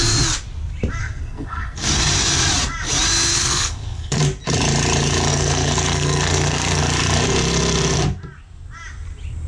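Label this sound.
cordless drill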